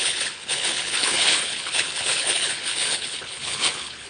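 Thin plastic bag crinkling and rustling as a hand grips and handles it, in uneven surges that ease off near the end.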